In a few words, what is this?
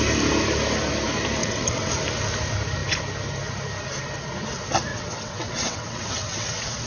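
vehicle engine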